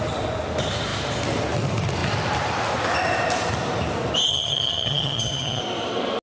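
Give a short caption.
Floorball game sounds echoing in a sports hall: clacks of sticks and the plastic ball, short high squeaks of indoor shoes on the court floor and players' shouts.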